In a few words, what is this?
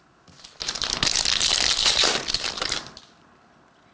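card pack wrapper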